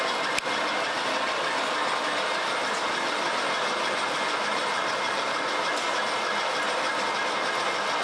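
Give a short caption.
American Pacemaker engine lathe rough-turning a steel workpiece: the spindle drive running under load while the tool takes a continuous cut. It makes a steady mechanical drone carrying many fixed tones, with no change in pace.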